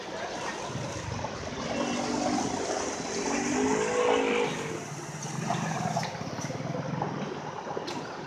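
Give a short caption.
Water gushing from a leaking water main, with motor vehicles passing through the flooded road.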